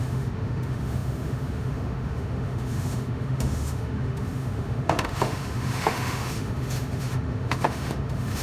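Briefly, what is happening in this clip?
Bristle brush sweeping the stone floor of a deck oven.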